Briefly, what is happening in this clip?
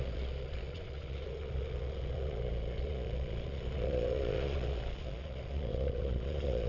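BMW parallel-twin adventure motorcycle engine running under way off-road, its note rising and falling with the throttle. Heard from a helmet-mounted camera, with heavy wind rumble over the engine.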